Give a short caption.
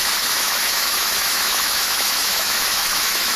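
Minced lemongrass sizzling in hot oil in a nonstick wok, a steady frying hiss.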